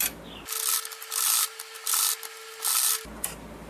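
Usha sewing machine stitching a seam in four short runs about two-thirds of a second apart, each a brief rasping whirr.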